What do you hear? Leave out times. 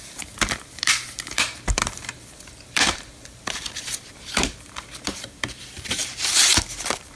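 Plastic Blu-ray and DVD cases being handled: a string of sharp clicks and snaps from the cases opening, closing and being set down, with rustling and scraping of cardboard slipcovers in between.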